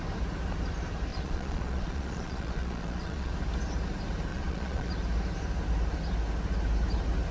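Jeep engine idling steadily, a low even hum heard from the driver's seat.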